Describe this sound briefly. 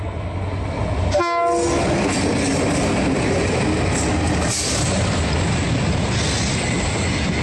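Freight train double-headed by TCDD DE22000-class diesel-electric locomotives.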